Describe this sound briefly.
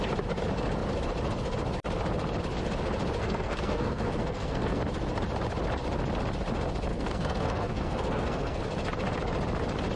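15-inch gauge steam locomotive River Mite and its train running along the line: a steady rumble of the engine and wheels on the rails.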